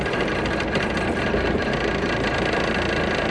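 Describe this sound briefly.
M35-series deuce-and-a-half military truck's diesel engine running steadily under way, a constant drone with road and drivetrain noise.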